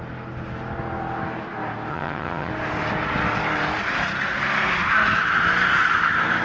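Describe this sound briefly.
Ford Mustang drifting: its engine revs rise and fall while the rear tyres squeal and skid.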